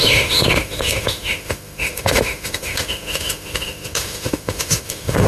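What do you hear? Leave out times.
Birds chirping on and off in the background, with scattered clicks and taps, a few of them louder knocks, from hands working pieces of pork trotter in a metal bowl.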